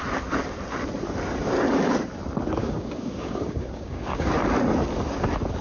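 Edges sliding and scraping over packed, tracked snow on a downhill run, with wind rushing over the microphone. The scraping swells twice, about two seconds in and again a little before five seconds, with a sharp click just after the first swell.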